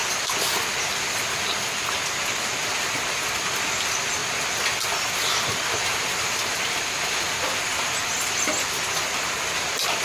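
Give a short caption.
Close-up eating sounds of a person chewing rice and fresh mustard greens.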